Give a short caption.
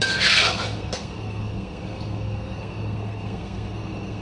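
Metal ladle clanking and scraping against a steel wok and a glass serving plate as food is scooped out, in irregular clatters, over a low steady hum.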